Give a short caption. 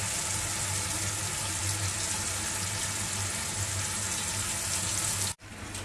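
Pork, onion and tomato sizzling in oil and butter in a wok, as a steady hiss with a low hum underneath.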